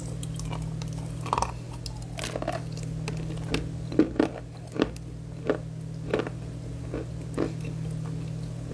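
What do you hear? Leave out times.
A person chewing a mouthful of chalk close to the microphone.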